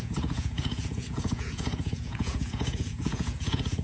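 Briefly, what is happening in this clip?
Puma purring steadily while having its cheek and chin scratched, a continuous low, pulsing rumble: the cat is content.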